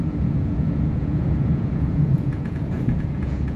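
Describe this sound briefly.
Inside an Irish Rail 8520 class DART electric multiple unit running along the line: a steady low rumble from the wheels on the track, with a few faint clicks and rattles.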